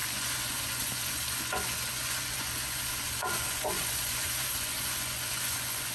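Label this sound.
frying food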